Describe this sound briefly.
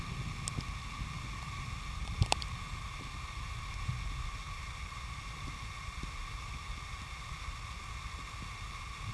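Underwater sound picked up by a submerged camera: a low muffled rumble of moving water under a steady faint whine.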